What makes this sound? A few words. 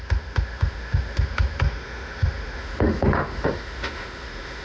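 meat mallet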